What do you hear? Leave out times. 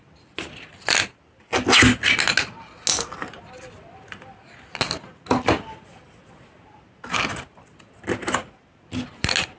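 Small plastic shotgun shell parts (wads and a shell hull) being handled and fitted together on a cardboard sheet: irregular clicks, scrapes and rustles, a dozen or so short bursts with pauses between.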